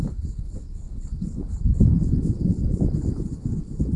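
Uneven low rumble of wind and rippling water around a kayak, under a steady high-pitched pulsing chorus of insects.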